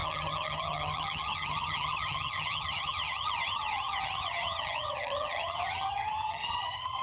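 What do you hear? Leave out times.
Police sirens on an emergency run.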